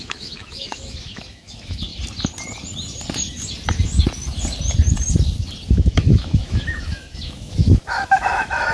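A rooster crowing once, a pitched call of about a second and a half near the end, with small birds chirping high above and scattered low knocks and thumps from work close by.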